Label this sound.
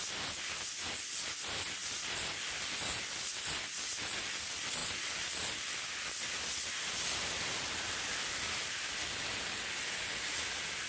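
air tool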